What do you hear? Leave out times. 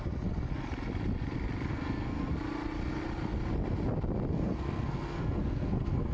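Motorcycle engine running steadily while riding a dirt trail, its tone wavering slightly in pitch with the throttle, over heavy low rumble.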